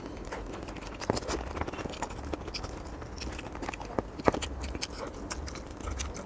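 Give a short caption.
Close-miked eating: chewing a mouthful of hand-mixed rice, with irregular soft crunches and small clicks as fingers pick apart fried fish on the plate.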